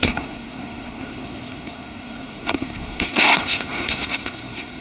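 A sharp knock, then a short cluster of clicks and rattling, then another sharp knock, like handling at a door on the way into a basement.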